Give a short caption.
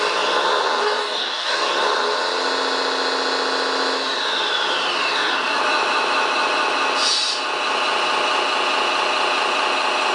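Radio-controlled model Liebherr mobile crane's drive motors whining steadily as the crane slews and raises its boom.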